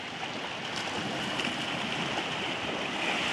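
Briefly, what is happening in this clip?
Small sea waves sloshing and lapping around rocks in shallow water: a steady wash with scattered little splashes, rising and falling in loudness as the swells come in.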